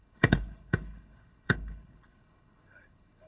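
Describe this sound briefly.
Aerial firework shells bursting overhead.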